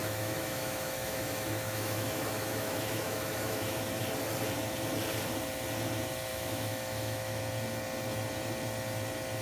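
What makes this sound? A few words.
pressure washer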